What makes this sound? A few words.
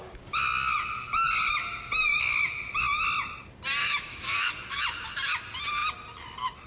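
animal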